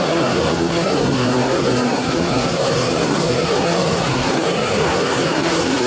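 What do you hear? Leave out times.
ATR 72-600 twin turboprop taxiing at low power, its Pratt & Whitney PW127 engines and propellers giving a steady droning hum with a thin high whine on top.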